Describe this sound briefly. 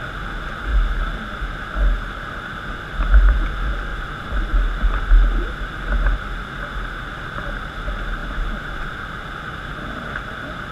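Steady rush of river rapids.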